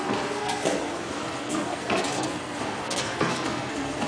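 Scattered knocks of tennis balls bouncing and being struck by children's rackets, a few seconds apart and echoing in a large indoor tennis hall, over a steady low hum.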